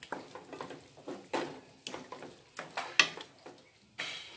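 Wooden spatula stirring and scraping chicken in thick masala around a kadai, in irregular strokes, the sharpest a little past three seconds in.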